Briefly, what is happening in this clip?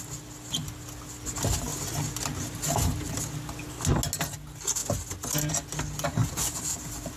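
Irregular small clicks, taps and scraping of hand-handled metal and plastic parts as a plunger and spring are fitted into a GE dishwasher's drain solenoid, over a faint steady hum.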